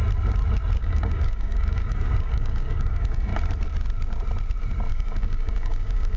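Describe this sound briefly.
ATV engine running as the quad rides along a snowy track, a heavy, steady low rumble with a faint steady whine above it.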